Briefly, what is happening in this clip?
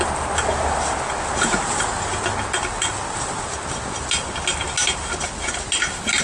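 Light, irregular metallic clicks and ticks.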